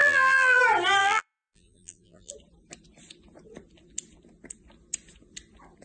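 A Siberian husky vocalizing in a long, wavering whine-howl that bends up and down in pitch and cuts off abruptly about a second in. Then a husky puppy lapping milk from a mug makes faint, scattered soft clicks.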